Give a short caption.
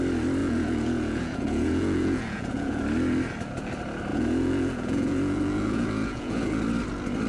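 Big-bore Yamaha YZ two-stroke dirt bike engine under race load, revving up and falling back again and again as the rider works the throttle through the gears.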